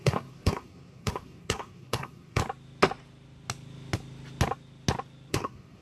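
Meat cleaver chopping through a large whole fish on a wooden cutting board: a steady run of sharp chops, about two a second, that stops shortly before the end.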